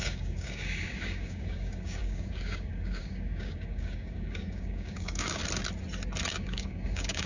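Crunching chew of a mouthful of ridged potato chips, a run of short crisp crunches over a steady low hum. About five and a half seconds in, the plastic chip bag crinkles as it is handled.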